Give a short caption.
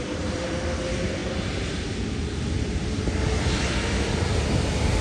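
Airbus A330-900neo's Rolls-Royce Trent 7000 turbofans spooling up on the runway for takeoff.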